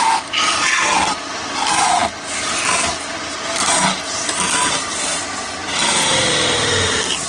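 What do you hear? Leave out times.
A steel turning tool scraping into spinning wood on a lathe in a run of rough cutting strokes, cutting in at the base of a turned salad bowl to part it off its waste block.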